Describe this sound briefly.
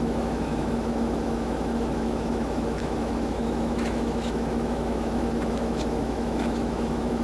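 Steady background hum with a faint, even tone, like a fan or appliance running in a small room, with a few faint, short clicks scattered through it.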